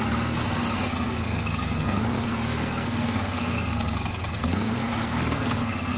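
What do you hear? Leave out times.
Scania truck engine running loud and steady at its side exhaust outlet while the exhaust noise is measured with a sound level meter.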